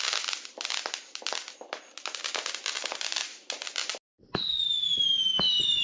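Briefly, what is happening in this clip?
Multi-shot consumer firework cake firing.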